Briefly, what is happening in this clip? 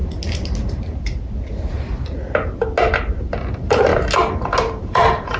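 Screwdriver turning a screw into a sewing machine's plastic base cover.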